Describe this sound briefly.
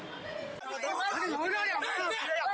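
People talking at once: several voices and chatter.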